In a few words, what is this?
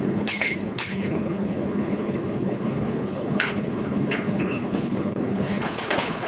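forging hammer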